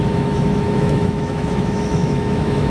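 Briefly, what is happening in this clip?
Airbus A320-232's IAE V2500 turbofan engines at idle during taxi, heard from inside the cabin over the wing: a steady tonal hum over a low rumble.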